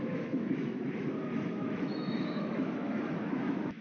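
Stadium crowd noise at a football match: a steady, dense din of many voices that fills the whole moment.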